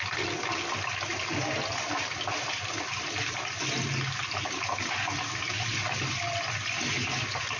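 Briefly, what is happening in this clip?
Whole tilapia deep-frying in hot oil in a wok, a steady sizzle full of small crackles and spits.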